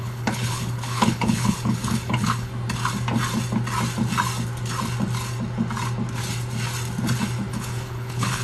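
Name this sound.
spatula stirring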